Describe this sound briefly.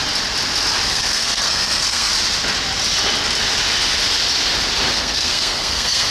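Freight train of container wagons rolling past.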